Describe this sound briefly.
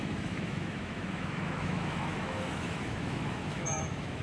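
Urban street traffic at close range: car and motorcycle engines running steadily.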